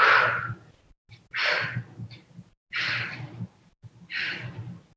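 A woman breathing out hard and rhythmically while holding an abdominal crunch with raised legs: about four forceful exhales, one every second and a half or so, each fading quickly, and a fifth starting near the end.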